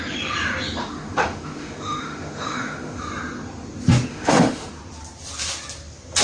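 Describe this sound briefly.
Crows cawing faintly in the background.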